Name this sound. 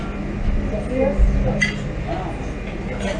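dishes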